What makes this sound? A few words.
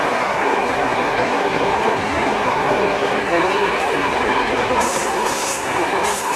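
freight train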